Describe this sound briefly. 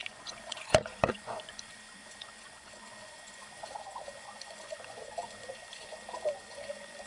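Underwater water noise and bubbling picked up by a camera on a speargun.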